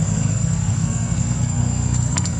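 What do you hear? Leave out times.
Steady high-pitched insect drone in the forest, over a low rumble, with a few sharp clicks.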